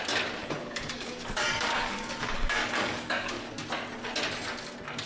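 Metal coins clinking and clattering in a coin pusher machine as they drop and slide against each other on the pusher shelves: a string of sharp clinks, loudest about one and a half to two and a half seconds in.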